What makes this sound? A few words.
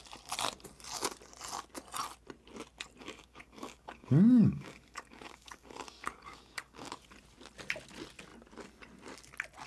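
chewing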